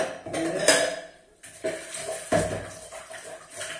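Ceramic bowls clinking and knocking as they are set down and stacked upside down on a stainless steel draining board, several separate knocks.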